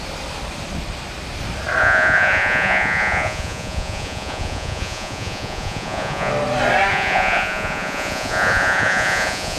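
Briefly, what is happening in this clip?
Sheep bleating.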